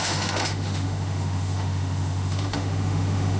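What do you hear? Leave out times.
Hyundai R30Z-9AK mini excavator's diesel engine running steadily under load while it digs, with several bursts of metallic clinks and rattles from the working bucket and arm.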